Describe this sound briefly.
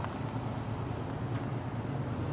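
Steady low mechanical drone, like a vehicle engine running, over outdoor background noise.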